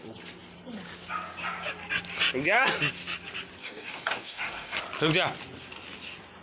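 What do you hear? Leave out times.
A dog giving short high-pitched cries.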